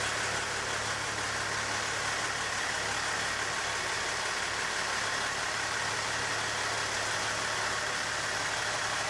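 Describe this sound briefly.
JR East KiHa 110 series diesel railcar standing with its diesel engine idling: a steady low hum.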